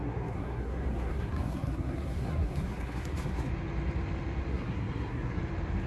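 A large vehicle engine idling: a steady low rumble with a constant drone.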